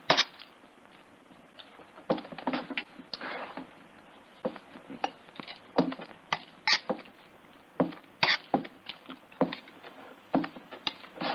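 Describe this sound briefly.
A man eating hungrily with a spoon from a plate: the spoon clinks and scrapes against the plate in short, irregular strokes, mixed with chewing.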